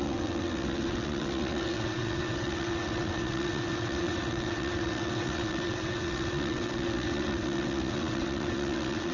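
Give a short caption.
5-axis CNC milling machine cutting a car crankshaft: a steady machining hum with several sustained tones that shift in pitch a few times, over a constant noisy wash.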